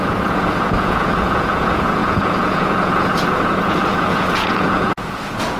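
Steady background drone like an idling engine, with no speech, that cuts off abruptly about five seconds in, leaving quieter room tone.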